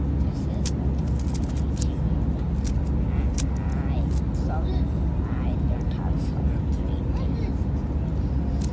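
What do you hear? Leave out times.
Steady low drone of an airliner cabin, with frequent quick plastic clicks of a 3x3 Rubik's cube being turned.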